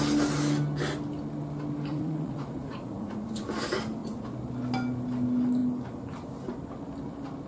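Udon noodles being slurped: a loud slurp right at the start, a short one about a second in and another about four seconds in, with faint chewing and mouth clicks between.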